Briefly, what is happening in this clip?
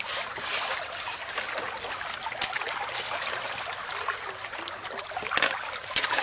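Creek water running steadily through a Bazooka gold sluice.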